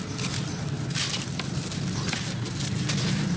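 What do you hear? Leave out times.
Hands crushing and crumbling a dry, chalky white block into gritty sand-cement powder in a basin: a dense, continuous run of crunching and crackling. There is a steady low hum underneath.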